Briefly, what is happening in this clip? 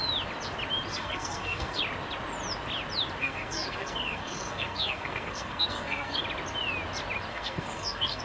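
Low, steady hum of honeybees from beehives, with many birds chirping over it in short, quick high notes throughout.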